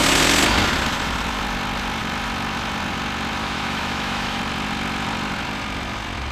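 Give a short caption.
Bandsaw mill's small gasoline engine running steadily while the band blade saws through a Douglas fir log.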